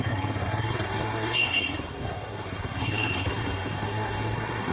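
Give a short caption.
Motorcycle engine running as the bike rides along, heard from the rider's seat.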